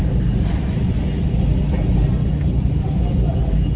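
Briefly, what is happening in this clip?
Steady low drone of a ferry under way, the LNG-fuelled ship's engines and hull vibration carrying through the deck.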